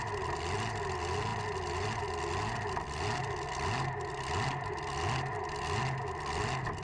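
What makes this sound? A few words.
drag engine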